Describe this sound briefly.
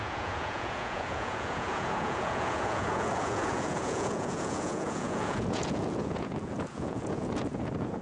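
Boeing 777's GE90 engines at takeoff thrust: a loud jet rush that builds as the aircraft rolls away.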